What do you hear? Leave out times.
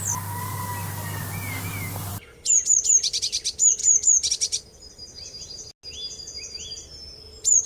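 A male Eurasian blackbird singing varied, fluty warbled phrases with gliding notes.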